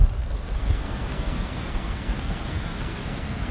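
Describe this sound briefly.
Wind blowing through woodland trees, a steady rushing hiss.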